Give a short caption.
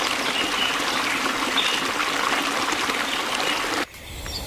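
Choppy lake water lapping and splashing, with a few faint bird calls.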